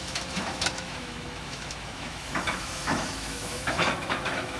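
Kobelco SK200 crawler excavator working, its engine running steadily with a faint steady whine on top. Several sharp clanks and knocks, the loudest about three and four seconds in, come as the boom swings back and the bucket bites into the soil pile.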